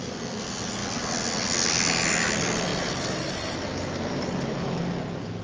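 G-scale model diesel locomotive and hopper cars rolling along garden-railway track: a steady low motor hum, with wheel-on-rail noise that swells as the train passes close about one to two seconds in, then eases.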